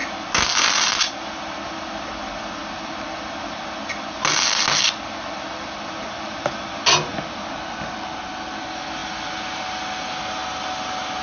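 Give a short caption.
MIG welder tacking a sheet-metal panel.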